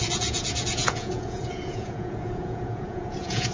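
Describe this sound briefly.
Sandpaper rubbed by hand in light strokes over the cured epoxy coat on a tumbler's rim, a faint scratchy hiss that stops for a moment several times. This is light sanding between epoxy coats. A faint steady hum runs underneath.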